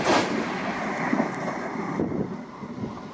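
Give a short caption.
Thameslink Class 700 electric multiple unit passing the platform at speed: a loud rush of wheel and air noise that swells as it arrives, with some wheel clatter on the track.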